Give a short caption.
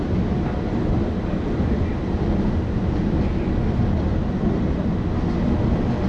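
Electric commuter train running along the track, a steady rumble of wheels and running gear on the rails heard from the train itself.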